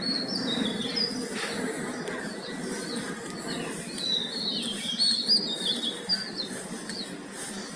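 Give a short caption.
Small birds chirping in short runs of quick high calls that rise and fall in pitch, over a steady background of outdoor ambient noise, picked up by a smartphone's microphone.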